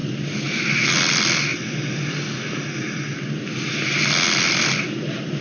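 Nasal snoring of a sleeping man: two long, hissy breaths through the nose about three seconds apart, over a steady low background hum.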